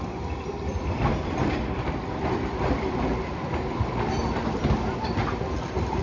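Vintage Hiroden streetcar No. 602 rolling slowly through a track junction with a steady low rumble, its wheels clacking now and then over the rail joints and crossings.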